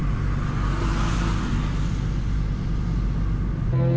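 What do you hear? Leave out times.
Car engine running steadily, heard from inside the cabin.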